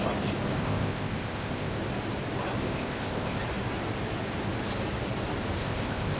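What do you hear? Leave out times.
Steady background hiss with a low, even hum and no speech, with a few faint brief hisses.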